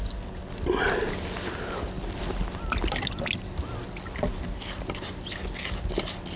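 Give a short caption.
Water being poured and sloshing in a plastic cup, with light clicks of fishing gear being handled.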